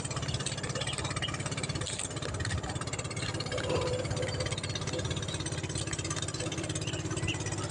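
An engine running steadily at low speed, an even low pulsing throughout, with a couple of sharp clicks about one and a half seconds in.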